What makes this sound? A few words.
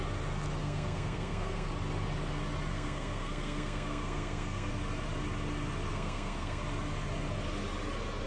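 exhaust fan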